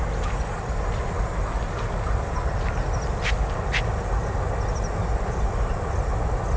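Open-air rural ambience: a steady low rumble of wind on the microphone, with faint insects chirping high above it. Two small sharp clicks come near the middle.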